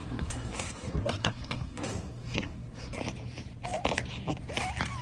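Puggle puppies chewing and gnawing on plush toys: faint, irregular clicks and rustles of small teeth on fabric and stuffing, with a few short high squeaks near the end.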